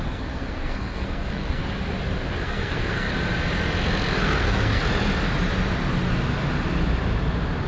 walking in the Street, Traffic noise, Various shops